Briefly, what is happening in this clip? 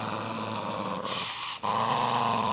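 Two small poodle-type dogs growling nonstop while tugging against each other on a plush rope toy, the play-fight growl of a tug-of-war.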